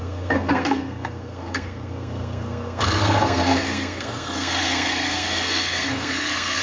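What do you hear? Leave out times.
Stationary disc sander grinding the edge of a steel plate.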